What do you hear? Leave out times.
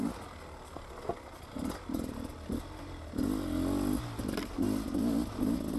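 Beta 300 RR's single-cylinder two-stroke engine revving up and down as the throttle is rolled on and off while riding, in repeated short bursts.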